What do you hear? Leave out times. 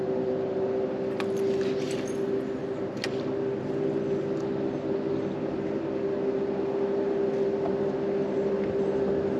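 Electric trolling motor running at a steady speed, a constant multi-pitched hum. A few brief clicks and rattles sound over it.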